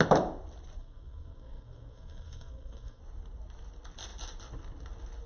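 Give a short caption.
Craft handling noise as hands work the artificial flowers and greenery of the arrangement.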